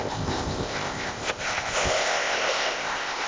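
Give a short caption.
Skis sliding and scraping over groomed snow on a downhill run.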